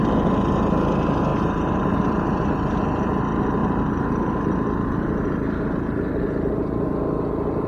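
Portable generator running steadily: a constant engine hum with a thin, steady high whine above it.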